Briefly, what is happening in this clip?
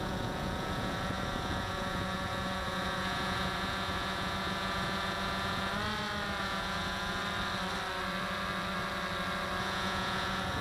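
DJI Phantom 1 quadcopter's four brushless motors and propellers whining, heard close up from the on-board camera, the pitch rising and falling as the throttle changes while it flies.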